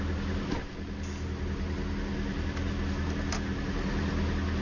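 Heavy truck's diesel engine running steadily, heard from inside the cab, with a click just under a second in and another about three and a half seconds in.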